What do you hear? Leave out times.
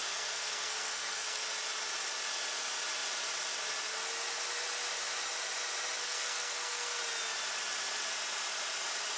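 Wire wheel brush on a bench-clamped power tool running steadily while a steel spanner is held against it, scrubbing it clean. The motor hum shifts slightly in pitch a few times as the spanner is pressed in and eased off, under a steady scratchy hiss of wire on metal.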